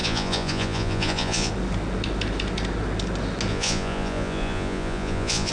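Computer keyboard keystrokes: irregular typing clicks, with a quick run of keys about one and a half seconds in and another cluster near the end, over a steady low hum.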